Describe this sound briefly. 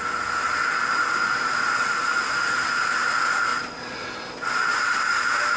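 Air blown by mouth through a tube into a YF-S201 water flow meter, spinning its impeller.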